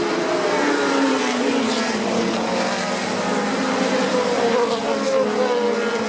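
Several 1970s Formula One cars with Cosworth DFV V8 engines racing past at high revs, their engine notes overlapping. One note drops in pitch about half a second in, and others climb about halfway through as cars come closer.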